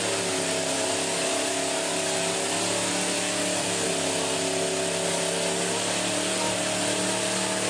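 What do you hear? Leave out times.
Small pickup truck's engine revving hard as it churns through a mud hole with its wheels spinning.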